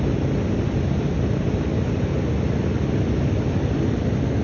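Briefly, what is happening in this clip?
Four radial piston engines of a B-17 Flying Fortress running on the ground, a loud steady rumble.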